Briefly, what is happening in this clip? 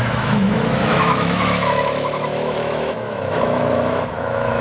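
A car engine revving, its pitch rising and falling several times.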